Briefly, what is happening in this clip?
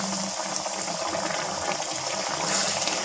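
Hot water poured into a hot iron kadai of oil-fried mutton.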